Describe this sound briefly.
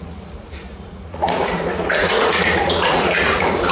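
Water splashing and churning hard in a plastic trough, thrown up by a homemade coil-driven neodymium-magnet piston engine.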